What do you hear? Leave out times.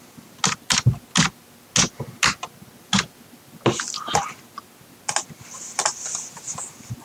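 Typing on a computer keyboard: irregularly spaced keystrokes, some in quick pairs, as an email address is entered.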